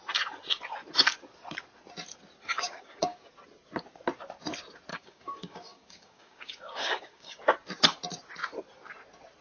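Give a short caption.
A person chewing mouthfuls of rice and chicken curry eaten by hand: a dense, irregular run of wet smacking clicks.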